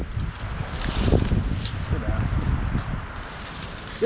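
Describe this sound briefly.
Crackling and rustling of dry leaves, twigs and brush as a person moves through undergrowth.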